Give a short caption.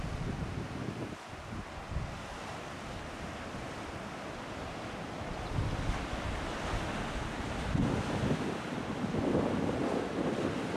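Ocean surf washing onto a rocky beach below, mixed with wind gusting on the microphone.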